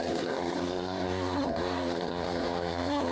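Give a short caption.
Small 25cc two-stroke top-handle chainsaw pull-started with a quick series of about seven short pulls.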